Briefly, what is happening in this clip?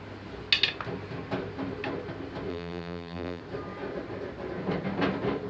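Long thin wooden rolling pin rolling out dough on a countertop: a steady rumble of the pin going back and forth.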